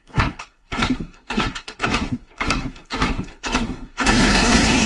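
Freshly rebuilt Yamaha YZ two-stroke single-cylinder dirt bike engine, bored out to 144 cc with an FMF exhaust, being started for the first time: it fires in short sputtering bursts about twice a second, then catches about four seconds in and runs steadily.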